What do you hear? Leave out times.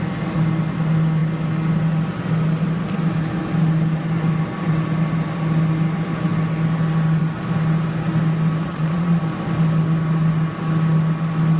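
Steady mechanical hum from a claw machine.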